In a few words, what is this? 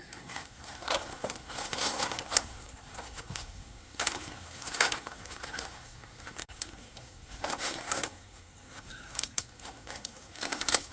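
clicks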